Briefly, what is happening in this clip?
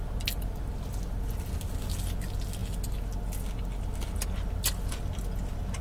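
Close-up chewing of a birria taco: wet mouth smacks and scattered sharp clicks.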